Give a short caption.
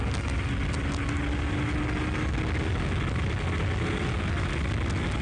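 Honda CBR250RR parallel-twin engine under hard acceleration.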